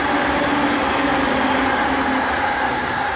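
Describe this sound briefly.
Inside a Tokyo Metro 05 series train car on the move.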